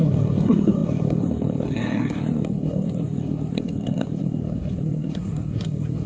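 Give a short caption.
A steady low engine hum from an idling motor, slowly fading, with a few sharp metallic clicks as a lug nut is turned by hand in a socket.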